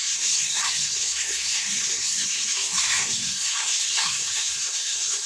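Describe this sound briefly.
Sliced onions and tomato pieces being dropped by hand into a steel mixer-grinder jar: soft rustles and a few light clinks against the metal.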